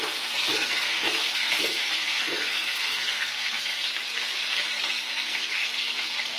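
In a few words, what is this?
frying oil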